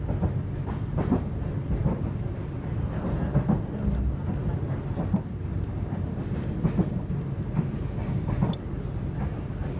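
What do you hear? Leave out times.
Passenger train heard from on board while running at speed: a steady low rumble of the wheels on the rails, broken by frequent irregular clacks and knocks.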